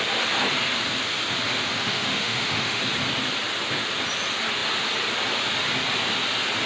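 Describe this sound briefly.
Pressure washer jet spraying water onto a cold-room evaporator unit's coil and fan guards: a steady hiss that does not break.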